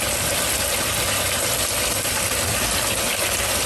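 Chicken pieces sizzling in hot oil in a frying pan as they brown, a steady even hiss.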